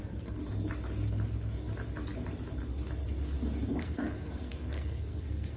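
A metal ladle stirring a simmering fish soup in a stainless steel pot, with a few soft clinks against the pot, the clearest about three and a half seconds in and near the end, over a low steady hum.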